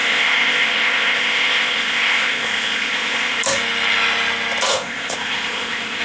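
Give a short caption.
Becker Monaco car radio giving out a steady radio-static hiss over a low hum while it is tuned between stations, with about six sharp clicks from its pushbuttons and knobs.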